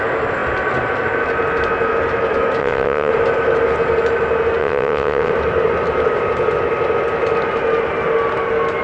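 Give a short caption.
O gauge model train running on the layout.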